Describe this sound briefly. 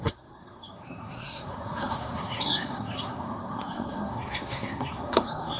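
Birds chirping in the background, with several sharp knocks and clicks from handling close to the microphone.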